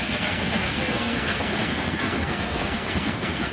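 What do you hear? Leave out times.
A long freight train of tank cars and hopper wagons rolling past close by: a loud, steady noise of steel wheels running on the rails that keeps on without a break as wagon after wagon goes by.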